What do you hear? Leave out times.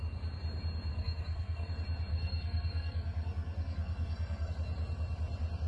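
Diesel locomotive engine running with a steady, evenly pulsing low rumble as the train pulls slowly away, with a faint thin high whine over it.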